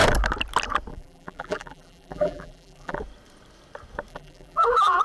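Underwater spearfishing gear: a loud clattering burst just after the start, as the speargun aimed at the fish is fired, then scattered sharp knocks and clicks of the gun and line. A loud warbling sound comes near the end.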